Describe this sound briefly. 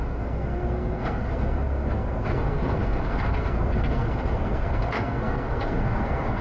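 Solaris Urbino 18 articulated city bus under way, heard from inside: a steady low rumble of the drivetrain and tyres with body rattles and a few sharp knocks.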